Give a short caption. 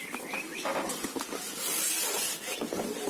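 Hands handling a laptop while lifting its lid open: soft rustling of the thin protective sheet over the keyboard.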